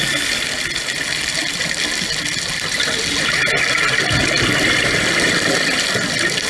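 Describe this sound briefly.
Scuba diver breathing through a regulator underwater: hissing inhalations alternate with bubbling exhalations in a slow, repeating cycle.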